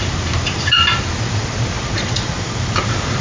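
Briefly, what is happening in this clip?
Small metal measuring gauge clicking as it is handled.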